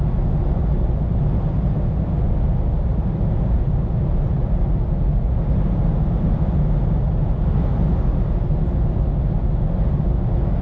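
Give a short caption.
Scania P410 truck driving along, heard from inside the cab: a constant low rumble of engine and road noise with no change in pace.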